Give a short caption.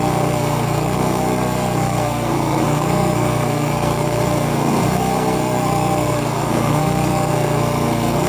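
Engine-driven welding machine running steadily at constant speed.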